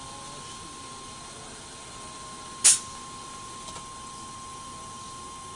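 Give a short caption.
Coca-Cola Freestyle self-serve soda fountain dispensing a drink into a paper cup over a steady machine hum with a thin high tone.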